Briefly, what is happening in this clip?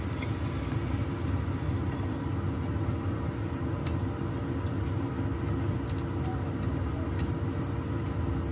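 Steady low hum of a kitchen extractor fan running over the stove. A few faint, light clicks come from cooking chopsticks handling the frying cake.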